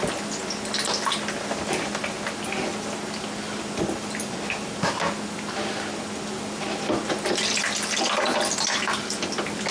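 Water dripping and trickling out of a loosened PVC sink-drain P-trap into a bowl: the standing water backed up behind the clog draining out. Scattered clicks and knocks of hands on the plastic pipe, busier near the end, over a faint steady hum.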